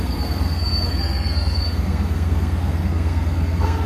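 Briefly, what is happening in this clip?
Long Island Rail Road DE30AC diesel locomotive 408 running with a steady low drone.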